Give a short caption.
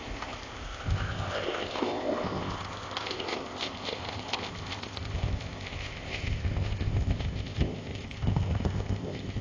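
Wind buffeting the microphone with a steady low rumble, over sea water washing and lapping among shoreline rocks, the wash swelling now and then.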